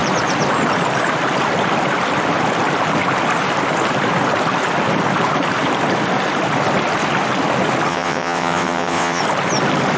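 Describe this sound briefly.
Steady running water of a hot spring, an even rushing and splashing, with faint high-pitched chirps and short trills now and then.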